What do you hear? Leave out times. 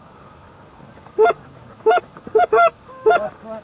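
Goose honks.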